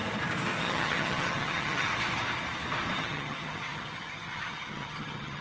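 Long freight train rolling away into the distance, its steady wheel-and-rail rumble slowly fading.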